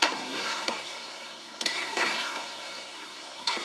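Chicken frying with spiced tomato-and-pea masala in a pot, sizzling, while a spoon stirs and scrapes through it in three strokes about every second and a half. The chicken is being browned (bhuna) in the masala.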